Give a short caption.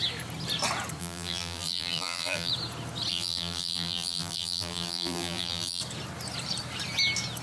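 Small birds chirping and twittering faintly in the background, in many short high calls scattered throughout.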